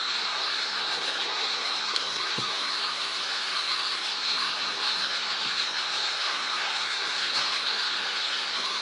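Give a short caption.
Steady rain falling in a thunderstorm: a continuous even hiss, with a few scattered taps of drops.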